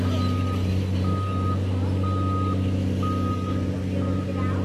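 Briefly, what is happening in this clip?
Heavy construction machinery running with a steady low engine hum.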